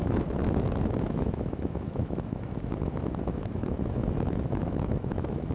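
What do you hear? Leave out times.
Wind buffeting the microphone.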